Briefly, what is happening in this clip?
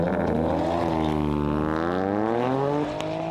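Two cars launching hard from a standing start and accelerating away: a tuned 400 hp Toyota GR Yaris, its turbocharged three-cylinder breathing through a Milltek exhaust, alongside a Volkswagen Golf. Engine pitch climbs steeply through each gear.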